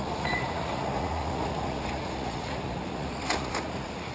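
Wind buffeting the microphone as a steady low rumble, with two sharp clicks in quick succession about three and a half seconds in.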